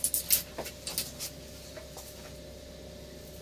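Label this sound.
hand work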